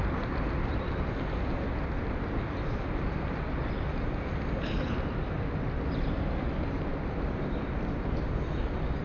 München-Flughafen, Germany - In the Square
In the Square
Munich International Airport (MUC), Oberding, Germany, 6 May 2014